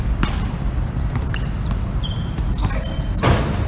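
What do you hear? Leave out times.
A basketball bouncing on an outdoor court during a game, irregular thuds from dribbles and passes, with a few short high squeaks over a steady low rumble.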